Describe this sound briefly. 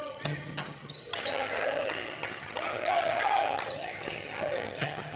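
Live basketball game sound: a ball dribbling and bouncing on a hardwood court, with short impacts, amid the voices of players and spectators.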